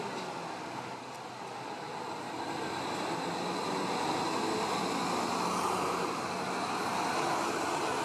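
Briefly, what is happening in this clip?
Okayama streetcar (the Tama tram) running along its street track, its wheels clicking over rail joints, with road traffic around it.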